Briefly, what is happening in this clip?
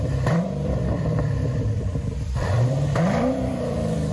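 2006 Chevrolet Corvette's 6.0-litre LS2 V8 through a dual exhaust with an H-pipe and Flowmaster Super 10 mufflers, idling and blipped about a dozen times, each rev rising sharply and falling back to idle.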